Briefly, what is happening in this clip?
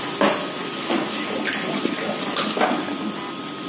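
Steel spoon scraping and clinking against the sides of a steel kadhai while stirring wheat flour, besan and semolina into melted ghee for atta halwa.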